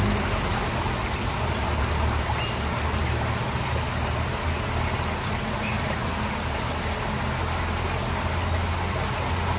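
Steady outdoor creek ambience: an even hiss of flowing water with a low rumble underneath and a few faint, brief chirps.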